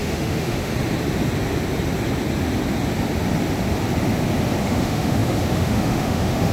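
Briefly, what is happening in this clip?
Whitewater cascade rushing over rocks: a steady wash of falling water that grows gradually louder.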